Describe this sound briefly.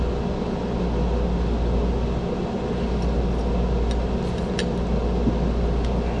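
Steady low mechanical hum, like a fan running.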